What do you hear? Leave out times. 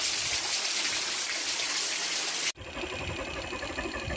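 Rain pouring down steadily, a dense even hiss.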